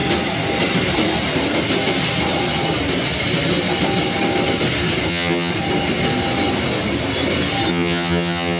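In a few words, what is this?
freight train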